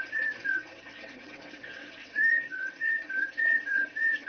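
Female Chinese hwamei (wambi) calling with a repeated whistled two-note phrase: short clear notes alternating higher and lower, about three a second. It comes in two runs, a short one at the start and a longer one after a pause of about a second and a half.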